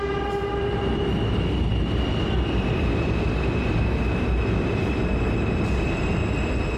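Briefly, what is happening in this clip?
New York City subway train noise.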